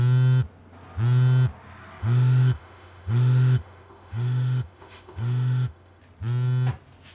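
A mobile phone vibrating in a jeans pocket for an incoming call: a low buzz repeating about once a second, eight buzzes of just over half a second each, every one slightly rising in pitch at its start and dropping at its end.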